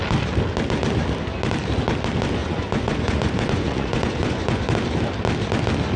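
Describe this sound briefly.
Fireworks going off: a rapid, unbroken run of sharp pops and crackles from bursting shells.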